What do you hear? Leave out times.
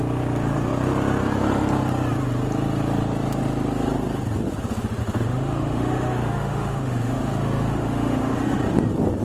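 Suzuki KingQuad ATV engine running at changing revs as the quad crawls through deep mud ruts, the pitch rising and falling with the throttle. Occasional knocks come through as it lurches in the ruts.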